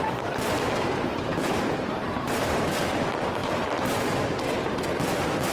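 Fireworks display: aerial shells bursting in a run of sharp bangs about once a second, over continuous crackling.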